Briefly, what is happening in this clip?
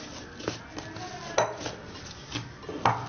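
Hands kneading risen wheat dough in a glass bowl, with about nine sharp, irregular knocks against the glass.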